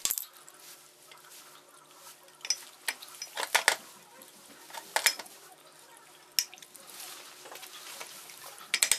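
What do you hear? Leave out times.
Small steel parts of a restored cast-iron pipe vise clinking and tapping as it is put back together: a steel pin pushed into the jaw and the screw handled. Scattered sharp clicks.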